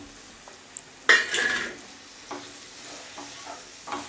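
Boiled yam pieces dropped into hot masala in a nonstick pan, with a short burst of sizzling about a second in, then a wooden spatula stirring with a few soft scrapes and taps against the pan.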